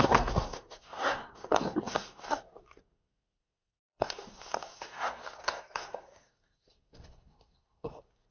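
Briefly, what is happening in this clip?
Crinkling of a kraft-paper bag of potting substrate as it is handled and tipped, with loose substrate pouring and shifting into a pot.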